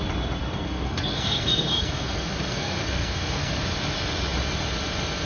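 GMP 2100 3 HP pressure washer running steadily; about a second in, a loud hiss of the high-pressure water jet starts and continues.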